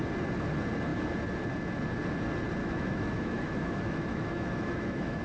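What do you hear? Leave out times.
Paint spray booth's air handling running steadily, a loud even rush of moving air, with compressed air hissing through a spray gun as paint is sprayed.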